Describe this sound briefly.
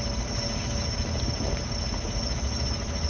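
A steady, even high-pitched chorus of insects such as crickets, over a low steady rumble from the pickup truck idling, with a few faint scattered clicks.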